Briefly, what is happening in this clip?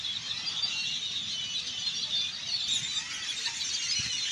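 A large flock of birds calling together, with many high overlapping chirps and whistles in a dense, unbroken chorus.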